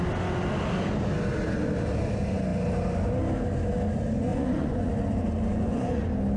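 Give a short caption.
Speedway race car engines revving and easing off as the cars lap the oval, the pitch rising and falling again and again.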